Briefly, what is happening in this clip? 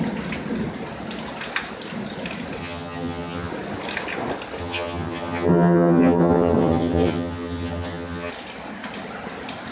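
Thunderstorm: steady rain falling.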